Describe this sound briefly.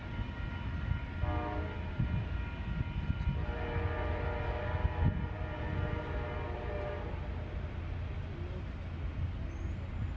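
Amtrak Superliner bilevel passenger cars passing close at speed, their wheels rumbling and clattering on the rail.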